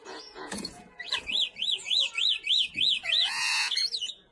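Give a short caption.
Crested mynas calling.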